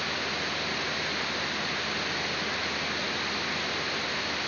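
Steady hiss with a faint low hum and no other events: room tone picked up by the microphone during a pause in speech.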